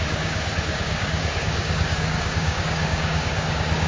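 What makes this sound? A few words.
engine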